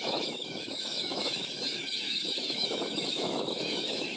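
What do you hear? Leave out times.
A large mixed flock of galahs and little corellas calling in flight, a dense, continuous chorus of many overlapping harsh screeches.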